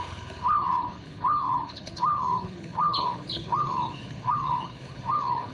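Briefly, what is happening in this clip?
Zebra dove (perkutut) cooing.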